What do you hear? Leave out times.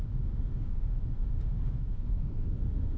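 A car being driven, its road and engine noise a steady low rumble.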